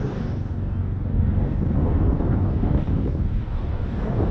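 Motorcycle engine running while riding along, mixed with wind rumbling on the microphone.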